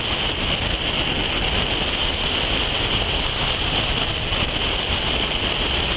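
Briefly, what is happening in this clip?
Steady wind rush and road noise from a car driving along a dirt road, with wind blowing on the microphone and an unbroken hiss that does not let up.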